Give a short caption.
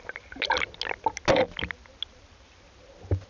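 Muffled water sloshing and knocking heard through an underwater camera.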